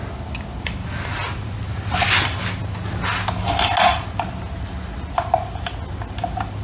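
Small clicks and taps of metal pen-kit parts being handled and fitted to a turned pen barrel. There is a soft rustle about two and a half seconds in and a sharper click about four seconds in, over a faint low hum.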